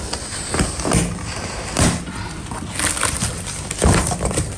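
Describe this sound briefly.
Unboxing handling noises: plastic stretch film and bubble wrap crinkling and rustling, cardboard flaps shifting, and scissors cutting the wrapping. Scattered sharp knocks and clicks come from the hard plastic trays and the rotating base being handled.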